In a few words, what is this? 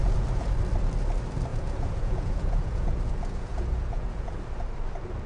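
rain on car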